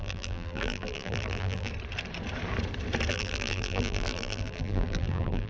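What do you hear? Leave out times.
Mountain bike being ridden over a dirt trail: steady tyre and wind rumble on the microphone, broken by frequent short rattles and crunches as the bike rolls over rough ground and debris.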